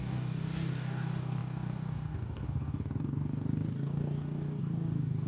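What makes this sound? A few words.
motorcycle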